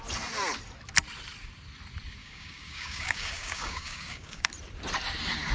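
Rod and baitcasting reel being cast and reeled in from a boat: a hiss of line and reel with two sharp clicks, about a second in and near the end.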